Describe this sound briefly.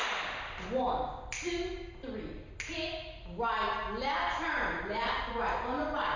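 Sneakers tapping and stomping on a hard studio floor during line-dance steps.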